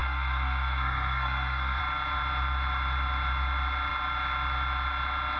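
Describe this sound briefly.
Onboard sound of a Mikado Logo 600 SX electric RC helicopter in steady flight: a continuous high whine from the motor and drivetrain over a steady low drone.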